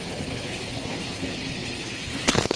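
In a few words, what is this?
welder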